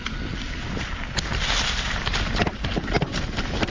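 Riding noise from an e-mountain bike descending a leaf-covered dirt trail: wind buffeting the microphone and knobby tyres rolling over dry leaves and dirt, with frequent small clicks and knocks as the bike rattles over the ground.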